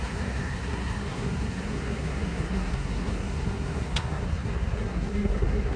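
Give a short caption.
2003 Chevrolet Tahoe's V8 engine idling steadily, sounding pretty nice.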